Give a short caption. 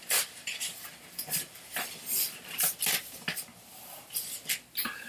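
Paper rustling as the pages of a booklet are handled and turned, in a series of short, irregular rustles and soft clicks.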